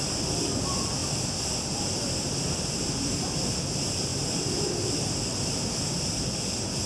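Steady high-pitched chorus of insects, with two sharp clicks about half a second apart near the end.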